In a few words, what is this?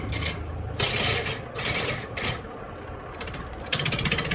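wood lathe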